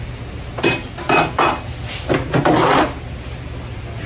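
Metal hand tools clinking and rattling as they are picked up and handled: three sharp clinks, then a rattle lasting under a second.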